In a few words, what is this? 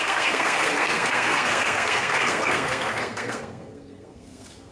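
crowd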